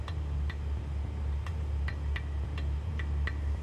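Suspense score: a low pulsing drone with sharp, clock-like ticks about two to three times a second.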